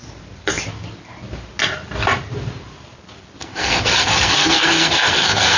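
Chalk lines being wiped off a slate with an eraser: a dry, scrubbing rub that starts about halfway through and lasts a little over two seconds. It comes after a few faint taps.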